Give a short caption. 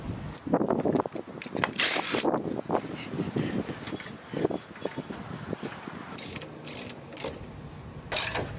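Hand tools working on steel truck suspension parts: irregular bursts of metallic clicks, clanks and scraping as bolts are worked loose.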